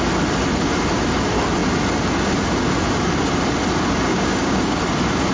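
Steady engine and road noise of a car driving in traffic, heard from inside the cabin, even and unchanging throughout.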